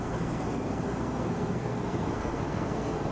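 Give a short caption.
1996 Nova Bus RTS-06 transit bus heard from on board: its Detroit Diesel Series 50 diesel engine and Allison VR-731 automatic transmission running steadily, with whining tones that rise and fall in pitch.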